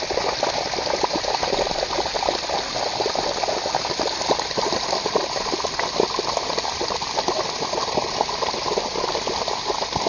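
Thick jet of water gushing from an irrigation pipe outlet and splashing into a flooded paddy field: a loud, steady rush.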